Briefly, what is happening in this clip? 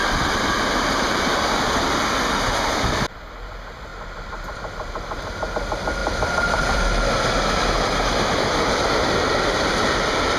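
Freight trains passing close by: a steady rumble and rattle of wagon wheels on the rails.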